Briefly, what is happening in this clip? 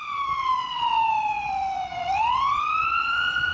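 Converted ambulance's siren sounding a slow wail.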